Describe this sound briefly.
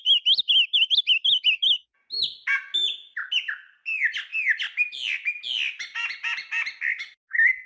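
Songbird singing: a string of varied phrases of quick chirps and warbles with short gaps between them.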